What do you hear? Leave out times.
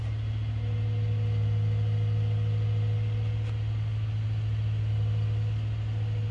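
2014 John Deere 410K backhoe's four-cylinder diesel engine running at a steady speed, heard from inside the operator's cab, with gentle swells in level and a few faint clicks.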